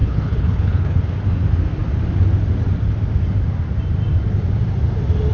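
Steady low engine and road rumble of a vehicle moving slowly through city street traffic, heard from on board.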